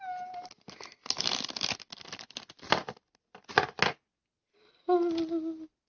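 Plastic bubble wrap crinkling and tearing as it is pulled open by hand, with a few loud crackles. A girl hums a steady note briefly, about four and a half seconds in.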